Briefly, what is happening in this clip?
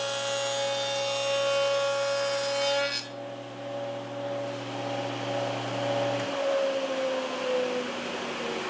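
Table saw with a stacked dado set running at speed, cutting a rabbet along the edge of a wooden board in two passes.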